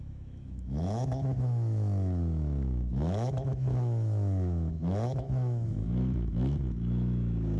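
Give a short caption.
Skoda Rapid's 1.4-litre turbocharged four-cylinder through a resonator-delete exhaust with a tuned rear muffler and dual chrome tips.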